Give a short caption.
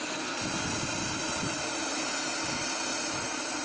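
A model jet's turbine engine running with a steady high whine.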